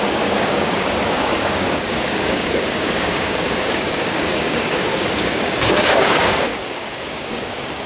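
Steady rushing of a flowing forest stream. About two-thirds of the way in comes a brief loud noise, just under a second long, after which the water sound is quieter.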